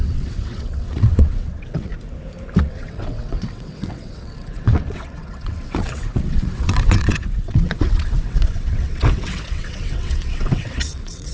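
Irregular knocks and thumps of people and gear moving about on a fishing boat's deck, over a low rumble.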